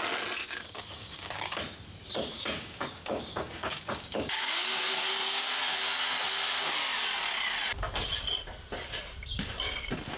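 A steel trowel and jointing iron scrape and tap against slate as mortar is packed into the joints of a rubble-stone wall, making many short scrapes and clicks. About four and a half seconds in, a power chisel runs steadily for about three seconds, chipping old render off the stone. Then the scraping and tapping resume.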